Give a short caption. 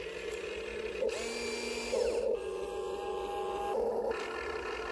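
Motors of a radio-controlled excavator whining as it works. The pitch slides up and down, with several brief louder surges.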